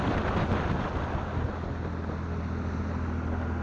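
Wind buffeting the microphone on a motorboat running at speed, giving way about two seconds in to the boat's engine droning with a steady low hum.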